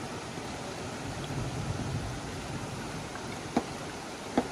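Steady rushing of a mountain stream, with two sharp knocks near the end.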